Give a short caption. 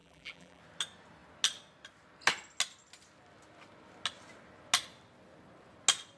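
Hammer blows ringing on a steel wedge driven into an almond-wood log to split it.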